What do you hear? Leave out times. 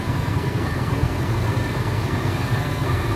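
Steady air rush in the cockpit of a PIK-20E glider in flight, a constant low noise without breaks.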